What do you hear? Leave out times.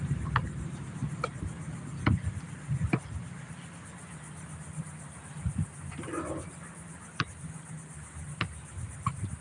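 A basketball bounces on an outdoor concrete court in sharp single thuds at irregular intervals. A steady high insect buzz runs underneath.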